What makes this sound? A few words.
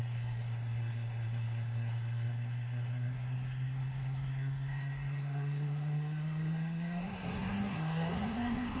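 motorcycle engine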